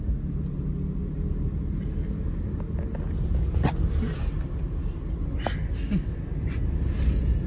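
Car engine and road rumble heard from inside the cabin while driving, a steady low drone. Two sharp clicks cut through it, about three and a half and five and a half seconds in.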